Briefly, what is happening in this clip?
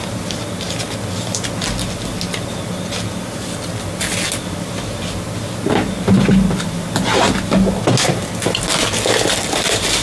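Handling noise of trading cards and a clear plastic card holder.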